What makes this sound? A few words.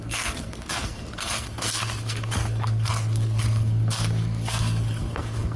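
footsteps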